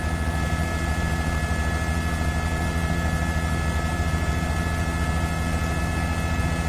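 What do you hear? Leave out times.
News helicopter's engine and rotor noise: a loud, steady low drone with a steady high turbine whine on top.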